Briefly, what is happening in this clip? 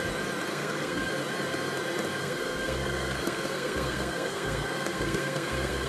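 Electric stand mixer running with its dough hook kneading a soft yeast bread dough.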